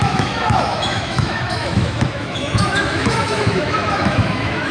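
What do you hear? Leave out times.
Basketball game sounds in an echoing gym: a ball bouncing on the court amid the voices of players and onlookers.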